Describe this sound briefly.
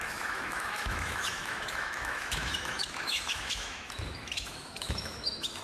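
Table tennis rallies: the ball clicking on the table and off the paddles in quick back-and-forth exchanges. More ball clicks come from neighbouring tables, echoing in a large sports hall.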